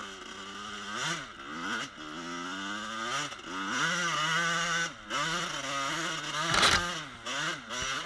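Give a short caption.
1986 Kawasaki KX125's two-stroke single-cylinder engine revving up and down over and over as the bike is ridden.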